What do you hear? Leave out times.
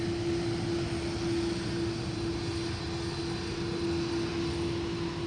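Airbus A330's two GE CF6-80E1A4 turbofan engines running at taxi power: a loud, steady rumble with a constant droning tone on top.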